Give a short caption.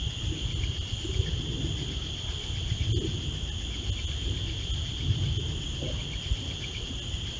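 A steady chorus of crickets: a continuous high-pitched trilling that does not change, over a low, uneven rumbling noise.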